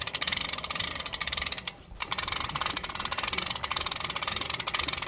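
Tohatsu 25 hp outboard motor running, with a dense, rapid mechanical rattle that briefly drops out about two seconds in.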